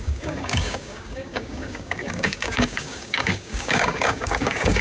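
Irregular light clicks and knocks of plastic wrestling action figures being handled and set up, with clothing rustling against the phone close by.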